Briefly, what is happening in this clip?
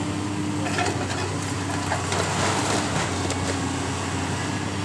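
Caterpillar high-reach demolition excavator's diesel engine running steadily, its pitch shifting as the arm works.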